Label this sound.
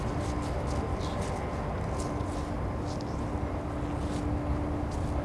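traffic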